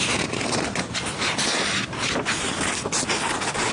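Close rustling and crinkling of paper: book pages being handled and turned, in many quick irregular crackles.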